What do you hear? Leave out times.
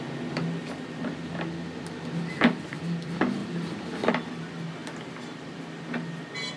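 Metal engine parts and hand tools clinking and knocking at irregular intervals during an engine rebuild, over a steady low hum.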